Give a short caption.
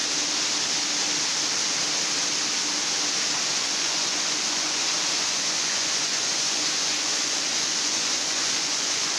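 Steady rush of water spraying and splashing from the fountains and spray features of an indoor pool area, with a low steady hum underneath.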